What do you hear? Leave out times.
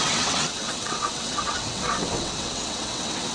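Steady workshop hiss that changes level abruptly several times.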